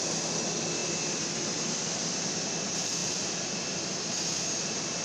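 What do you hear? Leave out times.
Steady rushing noise of industrial machinery, with a faint steady high whine and a few light ticks.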